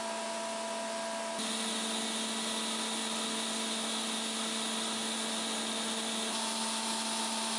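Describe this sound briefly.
Ketterer KM 120 vertical machining center running: a steady mechanical hum with several whining tones over a hiss, stepping louder and quieter several times.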